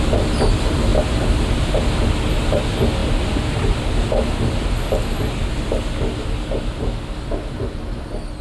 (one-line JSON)
{"title": "wolfsburg, brücke zur autostadt, rolltreppe", "description": "aufgang zur stadtbrücke\ndoppelrolltreppe, morgens\nsoundmap nrw\n- social ambiences, topographic field recordings", "latitude": "52.43", "longitude": "10.79", "altitude": "59", "timezone": "GMT+1"}